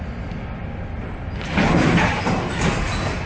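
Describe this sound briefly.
Steady low rumble of storm wind and the ship underway.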